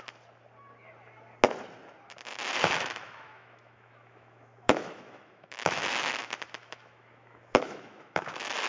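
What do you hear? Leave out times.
Aerial fireworks going off one after another.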